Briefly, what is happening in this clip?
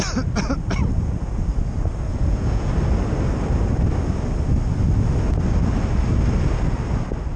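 Airflow rushing over the microphone in paraglider flight.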